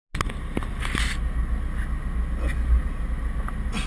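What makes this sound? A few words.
car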